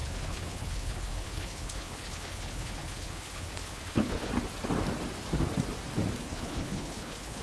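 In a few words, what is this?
thunderstorm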